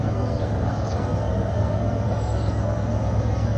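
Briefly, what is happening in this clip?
Diesel engines of a Class 43 HST power car set running steadily at standstill.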